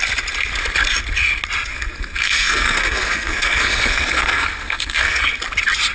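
Icy lake water splashing and sloshing around a skier who has fallen through thin ice and is struggling in the hole.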